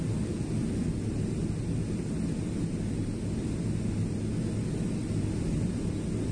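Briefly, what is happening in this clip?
Steady low roar inside the cabin of a Boeing 777-300ER airliner in flight, with a faint underlying hum.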